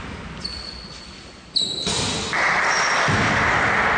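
A referee's whistle in a gym: a faint steady high tone, then a short, sharp, louder blast about two seconds in, followed by a steady hiss.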